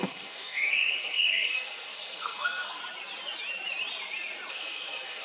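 Forest ambience: a steady high insect drone with birds calling over it, a rising then held whistle about half a second in and several short gliding notes a few seconds later. A soft low thump near the start.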